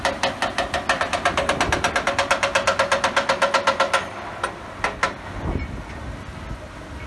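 Hydraulic rock breaker on an excavator hammering rock in rapid, even blows, about ten a second. It stops about four seconds in. After two last single strikes, the excavator's diesel engine runs on low.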